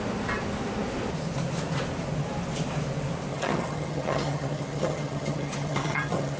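Kitchen clatter: four sharp knocks and clinks of kitchenware, the loudest about halfway in and another near the end, over a steady low hum.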